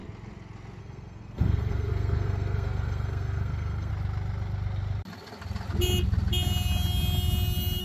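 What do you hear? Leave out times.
A John Deere 5310 farm tractor's three-cylinder diesel engine running, heard in short clips that cut in and out abruptly.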